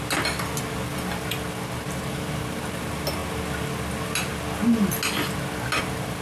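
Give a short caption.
Metal cutlery clicking and tapping against a ceramic plate during eating, about six separate sharp clicks, over a steady low hum.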